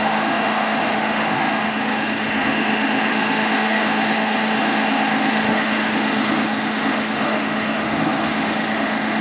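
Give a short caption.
Pressure washer running steadily: an even motor-and-pump drone with the hiss of the water jet, swelling a little now and then as the spray shifts.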